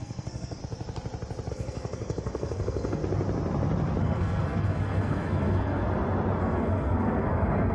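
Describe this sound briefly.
Dramatic score underscoring the scene.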